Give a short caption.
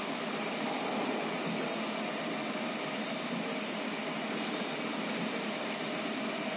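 Paddle mixer running steadily, its motor-driven paddle shaft churning dry powder in a stainless-steel trough, with a constant high-pitched whine.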